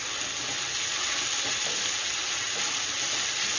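Chopped onions and cumin seeds frying in hot oil with a steady sizzle, salted so they brown faster, and a spatula stirring and scraping through them in the pan.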